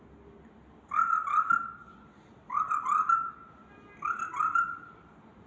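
A young woman's voice imitating a frog croaking: three calls about a second and a half apart, each two quick rising notes running into a held tone.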